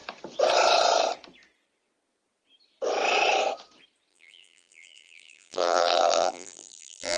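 Anteater calls: five harsh calls with gaps between them. The last and longest rises and falls in pitch. Faint high chirps sound around the middle.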